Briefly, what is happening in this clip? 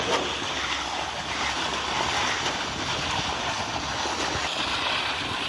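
Concrete pump running steadily as wet concrete is discharged from its hanging end hose onto rebar mesh, with a few brief knocks along the way.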